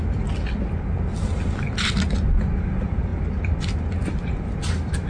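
A person chewing a mouthful of sandwich, with scattered short crunchy clicks and crackles. The loudest crunch comes about one and a half seconds in.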